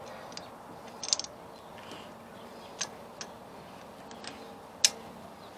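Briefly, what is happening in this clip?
Scattered light clicks and taps as a hose is worked onto a riding-mower carburetor with a spring hose clamp held open by pliers.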